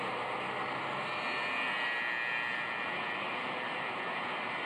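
Loud, steady roar of vehicle noise on a city street.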